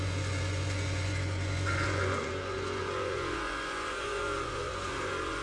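Bench grinder with a wire wheel running steadily as diesel injector parts are wire brushed against it. A low motor hum weakens and the sound grows brighter about one and a half seconds in.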